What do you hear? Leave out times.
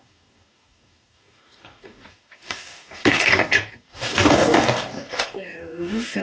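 Objects being handled on a kitchen counter: scattered knocks, clicks and short bursts of rustling.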